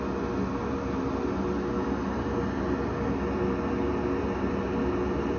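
Steady machine whir with a low hum underneath, the sound of shop equipment running without a break.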